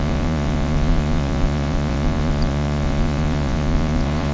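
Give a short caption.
Steady electrical mains hum in the microphone's sound line: a deep, even buzz with many overtones.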